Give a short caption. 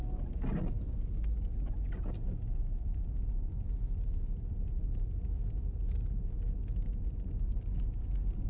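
Steady low rumble of a car driving, heard from inside the cabin: engine and tyre noise on a wet road, with a faint engine hum that drifts a little in pitch.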